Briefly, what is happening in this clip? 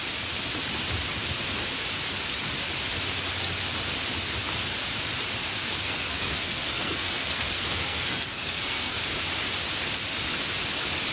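Heavy rain falling steadily, a dense even hiss of many drops.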